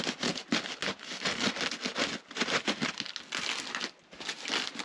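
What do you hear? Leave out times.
Cardboard box being cut and pulled open: packing tape slit and torn, cardboard flaps bent back, and paper inside crinkling, in a rapid, irregular run of crackles and rustles.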